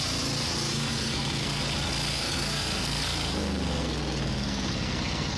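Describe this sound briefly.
Coleman 5000 portable generator's engine running steadily under the load of a corded circular saw, with the saw motor's whine on top.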